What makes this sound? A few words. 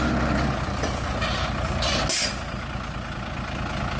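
dump truck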